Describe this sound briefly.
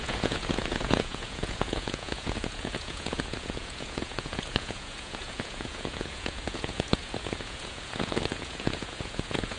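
Steady rain falling on an umbrella overhead and on the surrounding leaves and path, with a dense, irregular stream of sharp taps from drops striking close by.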